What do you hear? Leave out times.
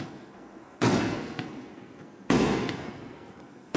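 A 140-shot compound firework cake firing.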